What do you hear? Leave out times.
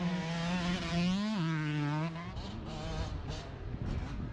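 Youth dirt bike engines revving hard, pitch rising and falling with throttle and gear changes as the riders accelerate away up the track.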